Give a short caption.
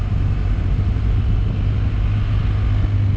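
Motorcycle engine running under way.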